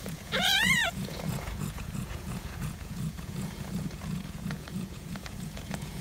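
A three-day-old British Shorthair kitten gives one short mew, rising then falling, about half a second in, while nursing among its littermates. A low, steady rumble runs underneath.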